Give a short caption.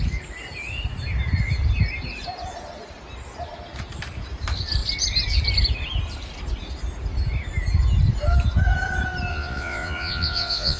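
Outdoor village birdsong.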